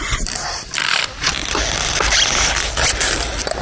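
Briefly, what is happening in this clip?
Metal hand tools clinking and scraping in quick, irregular clicks as work on a motorcycle's drive chain begins.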